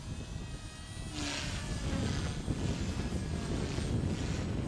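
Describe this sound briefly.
Align T-Rex 250 electric RC helicopter flying overhead.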